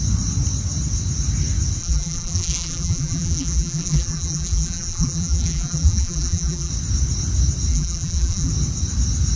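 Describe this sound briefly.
Crickets and other night insects calling in a steady high trill, with a higher chirp repeating in even pulses over it.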